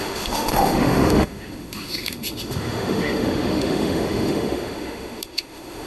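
Waves washing on a shingle beach with wind. About half a second in there is a loud rush of noise that cuts off suddenly. Near the end come two sharp snips close together: small scissors cutting fishing line.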